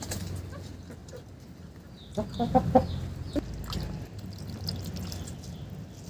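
A hen clucking a few times in quick succession about two and a half seconds in. Faint wet clicks come from fingers mixing soaked rice in a steel bowl.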